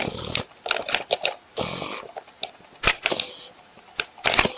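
Light handling noise from fingers working the plastic pressure relief valve and its clear tubing inside a disassembled Keurig K90 brewer: scattered small clicks and rustles, with one sharp click about three seconds in and a quick run of clicks near the end.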